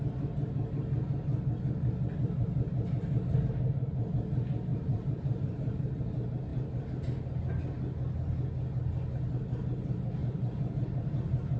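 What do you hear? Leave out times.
Engine of a 1955 Chevy panel truck running at low speed on open headers, with a rapid, even exhaust pulse, as the truck is backed into a garage.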